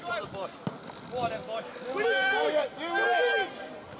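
Voices shouting calls across a football pitch, loudest in the second half, with a single sharp thud of a football being kicked just under a second in.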